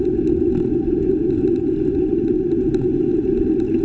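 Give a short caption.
Steady low rumble of wind and road noise picked up by a bicycle-mounted black box camera while riding.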